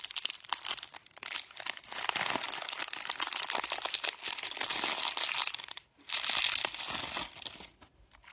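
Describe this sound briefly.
Plastic shrink-wrap crinkling and tearing as a sealed deck of cards is unwrapped by hand.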